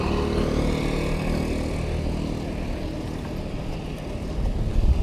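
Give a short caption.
A motor vehicle's engine going by.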